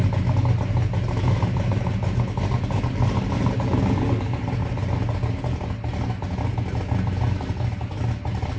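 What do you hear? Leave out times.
Solid-roller big-block Chevy V8 of a 1969 Beaumont, breathing through long-tube headers, an X-pipe and Spintech mufflers, running at low revs with some blips of throttle early on while the car creeps forward.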